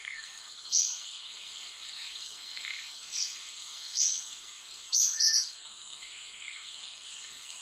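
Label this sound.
bird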